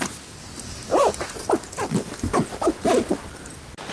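A camera backpack being opened and packed: a series of short zip pulls and strap-and-buckle handling sounds, each a quick sweep in pitch.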